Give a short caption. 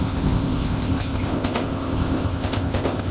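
JR West 223 series 2500-subseries electric train with Hitachi IGBT inverter running along the track: a steady low rumble of wheels on rail, with scattered sharp clicks over rail joints.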